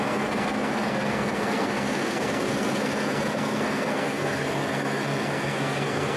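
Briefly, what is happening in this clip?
Engine of a 1964 International Harvester 93 self-propelled combine running steadily as the machine drives slowly past and away.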